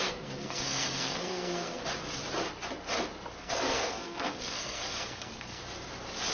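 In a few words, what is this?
cat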